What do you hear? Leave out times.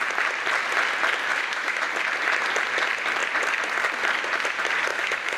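Theatre audience applauding steadily.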